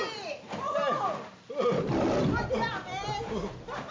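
Excited whooping and laughter from two people celebrating a win, with a harsh, roar-like burst about two seconds in.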